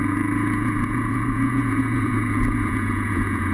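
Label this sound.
motorcycle engine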